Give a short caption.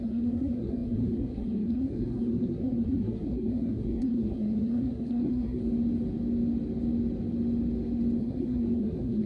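Steady cabin drone inside an Airbus A320neo on the ground: a low rumble carrying a constant hum.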